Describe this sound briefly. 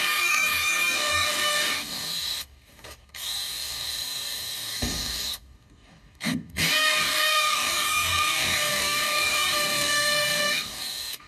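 Dongcheng cordless hammer drill boring into red brick.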